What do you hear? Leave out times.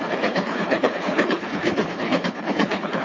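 Steam locomotive working hard on a freight train, its exhaust chuffing, with the wagon wheels clattering over the rail joints.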